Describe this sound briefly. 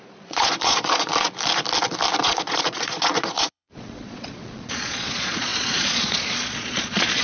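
Slime being squeezed, pressed and stretched by hand: rapid sticky clicks and pops as trapped air bursts, with a crackling hiss in one stretch, in several short segments that cut off abruptly.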